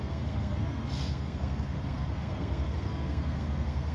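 Steady low hum with a continuous rushing background noise, and a short hiss about a second in.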